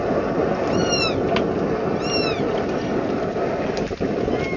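Meat and broth cooking in a wok over a wood fire, a steady sizzling bubble. A few short, high, arching cries come over it, about a second apart.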